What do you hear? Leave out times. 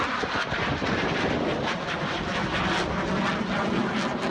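Eurofighter Typhoon fighter jet's engines running loudly as it flies past, a continuous jet noise that swells and eases as it passes.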